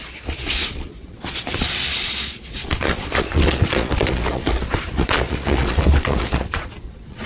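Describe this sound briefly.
Irregular knocking and rustling of things being handled.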